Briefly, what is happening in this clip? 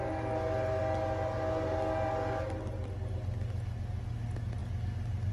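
CSX freight train's lead diesel locomotive sounding its air horn of several notes for a grade crossing.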